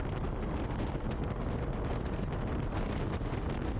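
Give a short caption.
Steady rumble of wind on the microphone, with the engine and road noise of a moving car beneath it.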